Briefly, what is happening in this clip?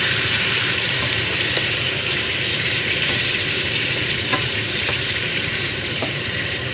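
Egg curry gravy sizzling steadily in a frying pan on a gas stove.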